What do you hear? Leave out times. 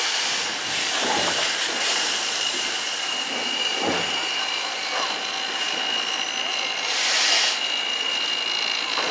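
Class 52 steam locomotive 52 8184-5 moving slowly, with a steady hiss of steam over a steady high whine and irregular louder bursts of steam hiss, about four of them. A few short metallic knocks come in between.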